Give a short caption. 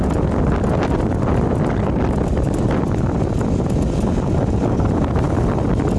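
Wind buffeting the microphone of a phone held by a rider on a moving motorcycle: a steady, loud low rush with no pauses.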